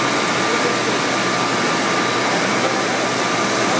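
Machinery of a twin-screw corn ring snack extrusion line running: a loud, steady mechanical hum and hiss with a few high whining tones held over it.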